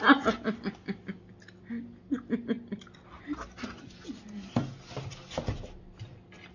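A woman laughing briefly, then a large cardboard food box being opened and handled: light rustling and scraping, with a few dull knocks of the cardboard about four and a half to five and a half seconds in.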